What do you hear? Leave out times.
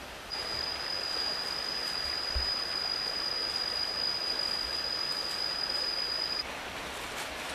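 An insect singing one steady high-pitched note over a hiss.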